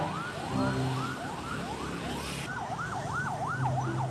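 Police car siren sounding: quick rising whoops, about two a second, switching a little under three seconds in to a faster up-and-down yelp, over street noise.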